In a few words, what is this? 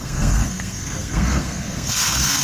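fire engine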